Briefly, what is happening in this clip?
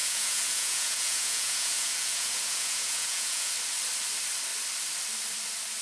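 Diced sweet potatoes and spices sizzling in a hot pan just after a splash of water went in, a steady hiss that slowly dies down.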